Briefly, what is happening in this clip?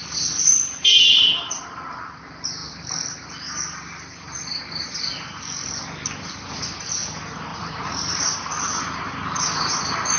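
Outdoor ambience of birds chirping, many short, high, twittering calls.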